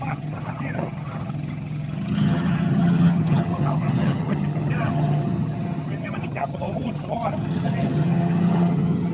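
Toyota Land Cruiser Prado 4x4's engine revving under load as it crawls up a steep dirt slope. It rises and falls in pitch about two and a half seconds in and again near the end.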